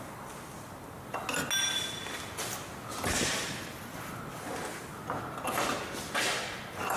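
Metal tools and parts clinking and knocking against each other: a ringing metallic clink a little under two seconds in, a sharp knock about three seconds in, then several shorter knocks and scrapes.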